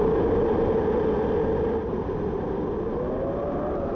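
A low, steady drone with a faint held tone that wavers slightly near the end, slowly fading.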